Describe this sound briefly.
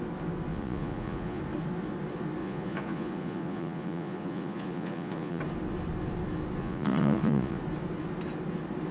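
Steady low mechanical hum of boiler-room equipment.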